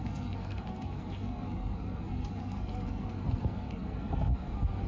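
Low rumbling background noise with a few soft bumps from about three and a half to four and a half seconds in, from a hand and a baby otter moving on a wooden tabletop.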